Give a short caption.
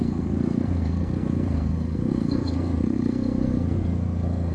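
Trail motorcycle engine running while the bike is ridden over rough ground, its note shifting now and then.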